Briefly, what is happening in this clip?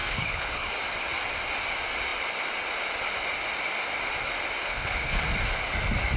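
Expired red pyrotechnic distress hand flare, 30-plus years old, burning with a steady hiss: the old flare still works.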